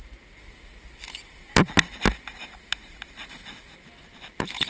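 Sharp knocks, three loud ones close together about two seconds in and another short cluster near the end, over a low rumble.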